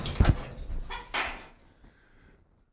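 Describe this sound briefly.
Steel door of a 1971 Plymouth Barracuda being unlatched and swung open.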